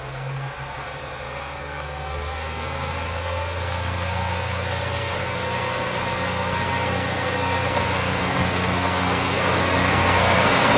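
Kiha 40 diesel railcar approaching, its engine running with a steady low note while the engine and running noise grow steadily louder.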